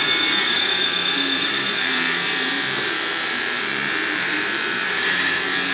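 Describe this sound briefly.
Corded electric hair clippers buzzing steadily as they shave long hair off the side of a head.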